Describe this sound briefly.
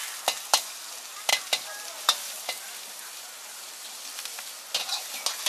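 Food frying in a wok over a gas flame with a steady sizzle. A metal ladle clanks and scrapes against the wok in repeated clusters as the cook stir-fries.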